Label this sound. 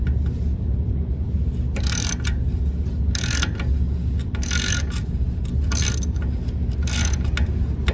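ratchet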